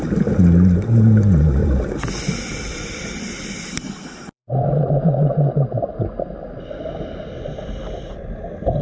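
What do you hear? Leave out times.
Scuba diver breathing through a regulator, heard underwater: hissing inhalations alternating with low bubbling exhalations, about four breaths.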